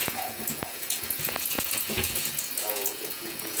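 Shallow bathwater splashing and trickling in a tub, with scattered small clicks and taps in the first couple of seconds as wet ferrets scramble about.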